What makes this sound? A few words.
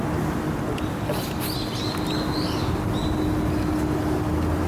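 animal call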